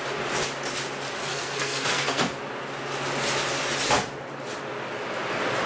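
Trays of bagged lunches being handled on a wire rack cart: light clatter and rustling with several sharp knocks, the loudest about four seconds in. A steady low hum runs underneath and stops just after that knock.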